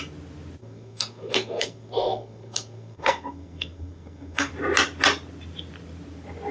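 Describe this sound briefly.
Small magnetic balls clicking as they snap onto one another, in short runs of sharp clicks with pauses between.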